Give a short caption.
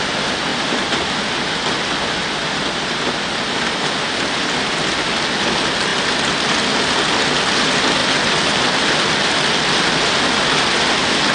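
Heavy rain shower pouring down steadily, with scattered sharper drop hits.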